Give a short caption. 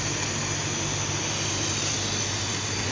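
A 1000 W robot laser welding machine running during a weld: a steady hiss over a low hum.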